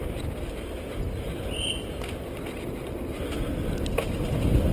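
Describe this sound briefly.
Mountain bike ridden over a dirt and grass cross-country track, heard from the bike itself: tyre rumble and drivetrain and frame rattle.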